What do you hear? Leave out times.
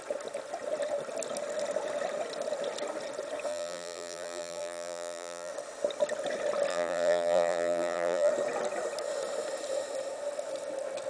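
Muffled underwater bubbling and gurgling from a scuba diver's breathing, heard through a camera's underwater housing.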